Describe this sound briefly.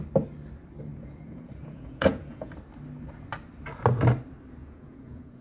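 Hard plastic clicks and knocks as a strobe light housing is handled and pressed into a car's plastic grille.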